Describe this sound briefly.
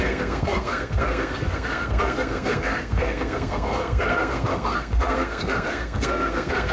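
A person doing jumping jacks.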